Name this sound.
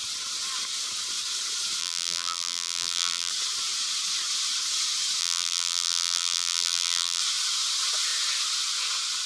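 boat spray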